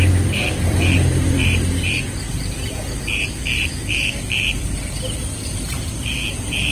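Runs of short, high chirps repeated about three times a second, from an insect or bird calling in the riverside vegetation. Under them, a low motor hum stops about two seconds in.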